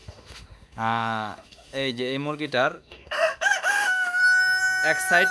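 Chickens calling, with a rooster crowing once: a long crow starting about halfway in and ending on a steady held note, after a few shorter calls.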